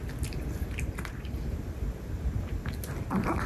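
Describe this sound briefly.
Chihuahua chewing a piece of strawberry: faint, scattered chewing clicks and smacks.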